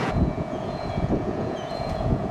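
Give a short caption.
Fire engine running loud with a dense, rushing noise.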